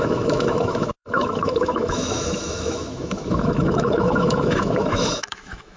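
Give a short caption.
Underwater bubbling and gurgling of a scuba diver's exhaled air from the regulator, coming in waves of breaths, with short hisses between them.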